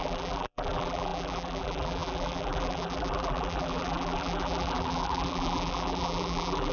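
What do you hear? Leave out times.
Waterfall.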